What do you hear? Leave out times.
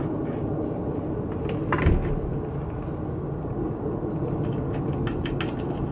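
Hand tools and metal hardware being worked on a motorcycle's fork top clamp: a few sharp metal clicks and knocks.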